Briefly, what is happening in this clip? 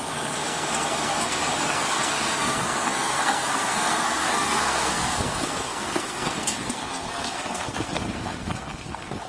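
M931A2 5-ton 6x6 military tractor truck, with its Cummins 8.3-litre turbodiesel six, driving past over gravel.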